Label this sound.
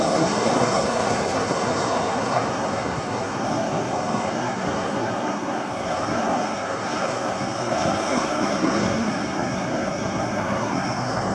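ocean waves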